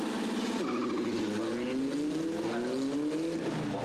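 Race car engine accelerating hard. A break in pitch about a second in suggests a gear change, after which the pitch rises steadily for over two seconds.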